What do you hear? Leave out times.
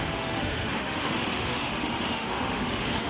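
Airbus A380's jet engines running at taxi power: a steady, even rush of jet noise.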